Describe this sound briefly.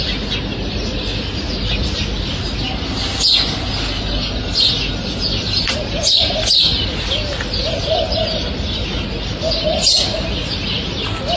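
Small birds chirping.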